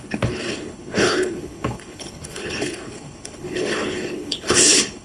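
Close-miked chewing of a mouthful of loaded nachos, soft wet mouth noises and breaths, with one louder burst of mouth or breath noise about four and a half seconds in.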